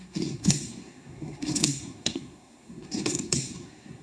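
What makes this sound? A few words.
scissors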